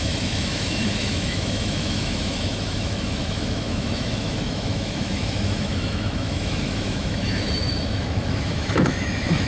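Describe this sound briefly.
Loaded coal hopper cars rolling past at steady speed: a continuous rumble of wheels on rail with faint high-pitched wheel squeal.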